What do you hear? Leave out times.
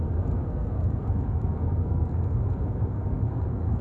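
Car on the move.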